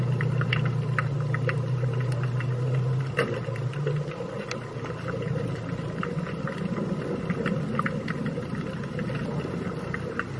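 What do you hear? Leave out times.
Underwater sound.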